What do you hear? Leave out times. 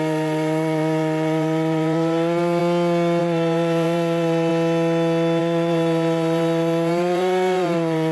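Husqvarna 395XP two-stroke chainsaw on a Granberg Alaskan mill running at full throttle through a long rip cut in a fir log. The engine note stays high and steady, sagging slightly a few times as the chain takes load.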